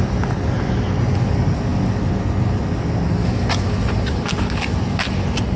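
A steady low engine-like hum throughout. From about three and a half seconds in come several short scuffs and crunches of footsteps on gritty concrete.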